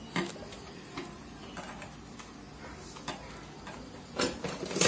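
A few faint clicks as fabric and elastic are set under a sewing machine's presser foot, then a light thump about four seconds in. Just before the end the sewing machine starts stitching with a rapid, even clatter.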